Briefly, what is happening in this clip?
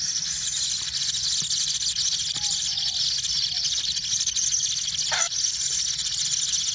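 Nestlings in a nest burrow begging in a continuous high-pitched, hiss-like chorus.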